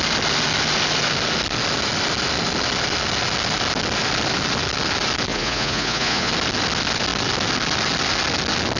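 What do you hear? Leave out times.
Motorcycle riding at a steady speed: the engine's hum under a steady rush of wind over the microphone.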